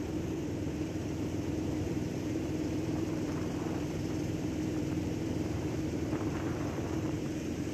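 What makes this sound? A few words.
outboard motor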